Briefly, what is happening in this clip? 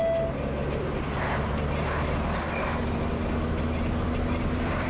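In-cabin sound of an Opel Astra Coupe's 2.0-litre engine running steadily at road speed, with tyre and road noise.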